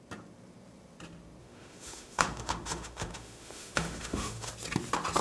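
Cardboard phone-box packaging being handled: trays and small inner boxes tapped, pressed and slid, giving a string of light clicks and knocks that thickens about two seconds in.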